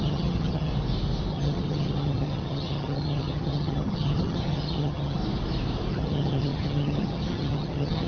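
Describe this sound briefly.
Young chicks peeping continuously, many short high chirps overlapping, over a steady low rumble.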